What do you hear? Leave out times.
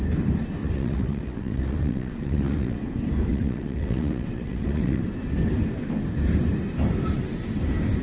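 Loaded two-deck car-carrier freight wagons rolling past, their wheels rumbling and clattering on the track with a faint high wheel squeal.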